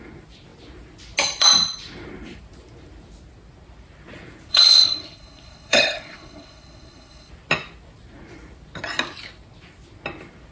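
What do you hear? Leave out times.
Metal serving spoon and spatula clinking and scraping against ceramic bowls and a stainless steel skillet while food is dished out.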